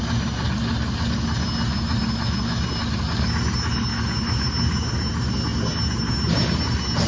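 Heavy logging truck engine running with a steady low rumble.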